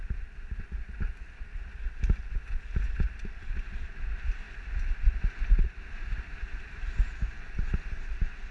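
Wind buffeting a helmet-mounted camera's microphone as a mountain bike rides fast down a dirt trail, a heavy rumble broken by frequent irregular knocks and rattles from the bike jolting over roots and bumps.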